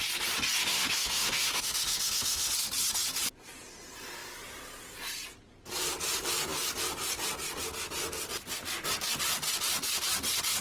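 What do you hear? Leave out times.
Sandpaper rubbed in quick, even back-and-forth strokes, in three long runs with short breaks between them. A single sharp knock.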